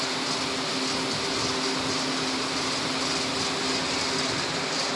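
A steady hum with a constant low tone under an even rush of background noise, of the kind a fan, air conditioner or other running machine makes.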